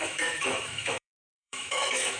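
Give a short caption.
Steel spoon stirring sliced onions frying in a stainless-steel pressure cooker, with repeated clinks of metal on metal over a light sizzle.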